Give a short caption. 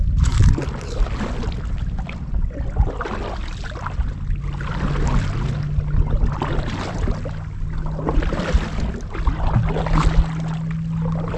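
Kayak paddling: a double-bladed paddle dipping and pulling through calm water.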